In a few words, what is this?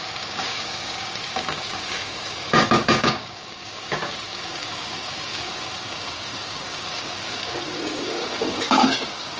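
frying pan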